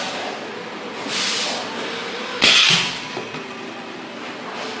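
Desktop pneumatic hot stamping machine cycling. A soft hiss comes first, then about two and a half seconds in a single sharp clack, with a hiss dying away after it.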